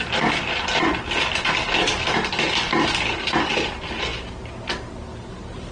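A long bar spoon stirring ice cubes in a tall glass of sparkling rose ade: quick clinks of ice and spoon against the glass over the fizz of the soda. The stirring stops about four seconds in, and a single clink follows twice as the spoon is lifted out.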